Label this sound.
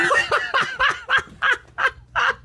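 laughter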